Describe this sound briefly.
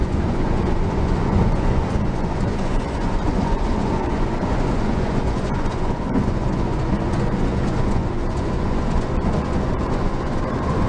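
Scania K380 coach driving, heard from inside the cabin: a steady engine drone with road noise.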